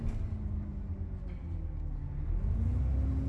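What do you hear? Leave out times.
Engine of Go-Ahead London bus E262, heard from inside the passenger saloon.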